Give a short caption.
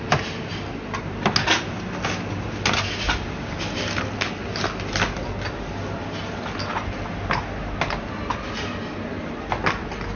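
Ceramic bowls and dishes clinking and clattering irregularly as they are handled and set down, over a steady low hum.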